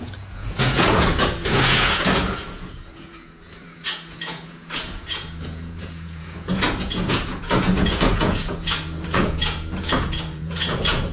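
Engine-removal work on a car: a rush of noise about a half to two and a half seconds in, then a motor starting about four and a half seconds in and running steadily with a low hum, with repeated metallic clanks and knocks over it.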